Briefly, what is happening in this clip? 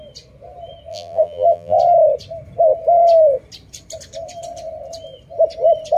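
Spotted dove cooing: several bursts of rolling, arched coos with pauses between them.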